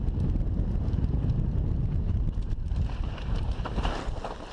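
Wind buffeting a helmet-mounted camera's microphone over the rattle of mountain-bike tyres on loose gravel at speed. The rush dies down near the end, where a scratchy rustling of dry brush against the rider and bike takes over.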